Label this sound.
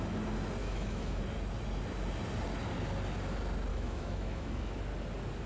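train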